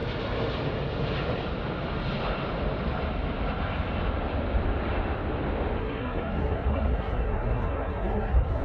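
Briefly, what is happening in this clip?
Four General Electric CF6 turbofan engines of a Boeing 747-200 (VC-25A) on landing approach, running with a steady, loud jet noise.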